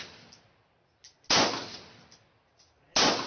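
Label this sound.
rifle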